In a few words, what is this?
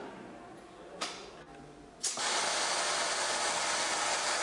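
overlock machine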